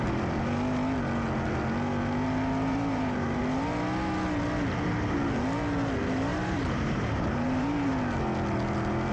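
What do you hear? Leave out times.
Dirt-track sprint car engine running hard around the oval, its pitch rising and falling over and over as the throttle comes off and back on through the turns.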